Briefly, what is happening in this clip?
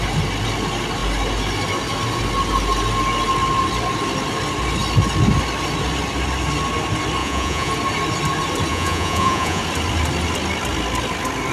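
Fiat 640 tractor's diesel engine running steadily under load while belt-driving a wheat thresher, together with the thresher's drum churning through the straw. A thin steady whine runs through the machine noise.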